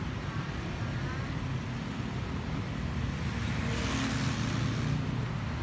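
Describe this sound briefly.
Heavy city road traffic: a steady low rumble of engines and tyres.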